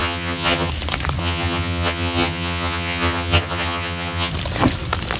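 Rain falling on a canvas tarp: a steady run of small, irregular taps, with a sharper tap about three and a half seconds in.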